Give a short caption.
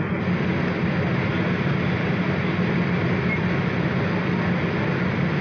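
Steady cabin noise inside a Boeing 787-8 Dreamliner on the ground: a constant rush of air with a low hum.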